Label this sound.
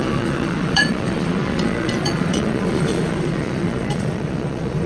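fork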